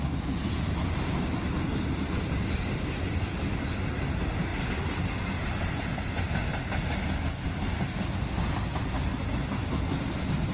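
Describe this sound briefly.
Freight train of autorack cars rolling past at speed: a steady rumble of steel wheels on rail with clickety-clack over the rail joints.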